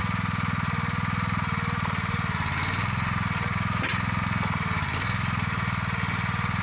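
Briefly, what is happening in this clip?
Vahva Jussi 400 iron horse's small engine running steadily while its timber crane works, the note dipping briefly again and again.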